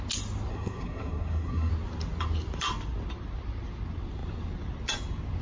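Sharp metallic clicks and clinks of pliers working a spike off aluminum landscape edging and fitting it into the edging's slot: three loud clicks a couple of seconds apart, with fainter ticks between, over a low rumble.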